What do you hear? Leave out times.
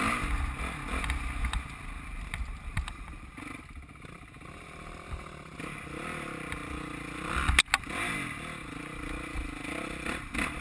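Dirt bike engine running under load.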